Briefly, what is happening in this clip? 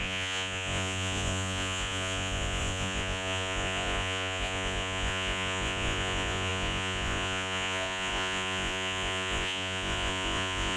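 A tour boat's engine running steadily, driving the boat along.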